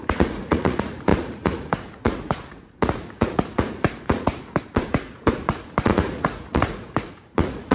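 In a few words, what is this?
fireworks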